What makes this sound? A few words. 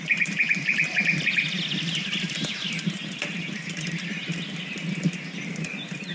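birds and campfire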